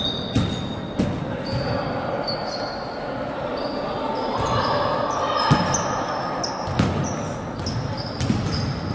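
Basketball bouncing on an indoor court during a game, with several irregularly spaced thuds. Short, high sneaker squeaks and players' voices are heard around them.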